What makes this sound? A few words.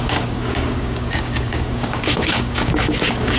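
paintbrush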